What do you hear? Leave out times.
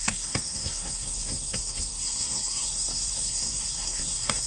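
A dense, steady chorus of insects chirring at a high pitch.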